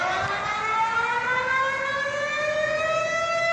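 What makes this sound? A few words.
siren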